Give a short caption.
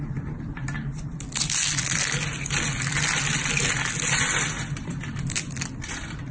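Dry Camay bar soap crunching and crackling as it is cut and crumbled by hand, with flakes and small cubes breaking off.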